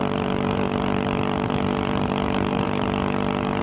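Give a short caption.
2021 Husqvarna 701 supermoto's single-cylinder engine running at a steady highway cruise through its Wings aftermarket exhaust, with wind rush.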